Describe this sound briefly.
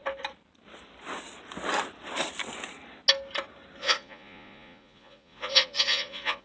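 A 17 mm steel wrench clicking and clinking on a magnetic oil drain plug as the plug is snugged down into the oil pan: irregular sharp metallic clicks with a short ring after each, in two runs.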